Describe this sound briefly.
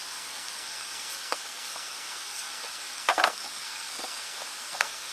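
Sparse knocks and taps of wood and bamboo being handled.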